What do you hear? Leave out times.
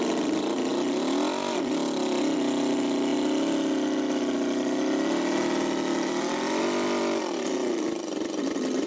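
Small Ferrari V8 engine running, its pitch rising and falling repeatedly as it is revved.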